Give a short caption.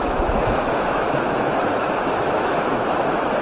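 Shallow, stony stream running, a steady rush of water.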